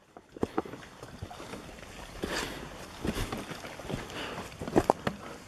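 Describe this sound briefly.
Footsteps of a hiker walking a rough forest trail, with irregular crunches and knocks and leaves and brush swishing past.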